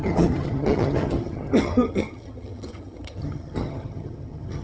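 London Underground train carriage rattling and knocking, with a run of irregular clatters and the loudest bang about one and a half seconds in, then quieter rumbling with a few scattered knocks.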